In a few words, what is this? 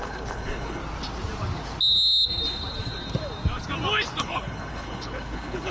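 whistle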